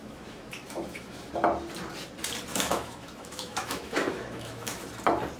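Potato chips crunching and clattering on ceramic bowls and the table as two people bite them up without using their hands: about half a dozen sharp, irregular crisp crackles.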